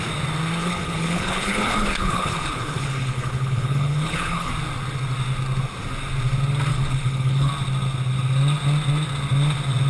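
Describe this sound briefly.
Ski-Doo snowmobile engine running under way.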